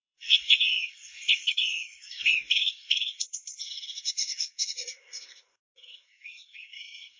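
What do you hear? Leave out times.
Songbirds singing.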